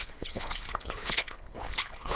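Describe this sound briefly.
Close-miked eating sounds.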